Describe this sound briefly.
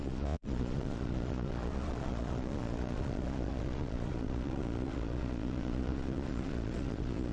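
Heavy wind buffeting on the microphone of a motorcycle riding at steady speed, with the engine's even drone underneath.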